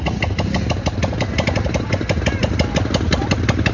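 ATV (quad bike) engine running, with a rapid clicking rattle over its low drone.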